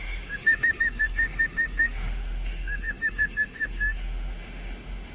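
Short whistled notes repeated quickly, about five a second, in two runs of a second or so each with a short gap between, over a low steady rumble.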